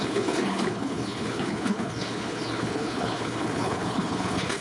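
A large steel plate lid is set and pressed onto a big cooking pot on a gas burner, giving a few sharp metal clanks, the loudest near the end. A steady low hum runs underneath, and birds chirp several times in short falling calls.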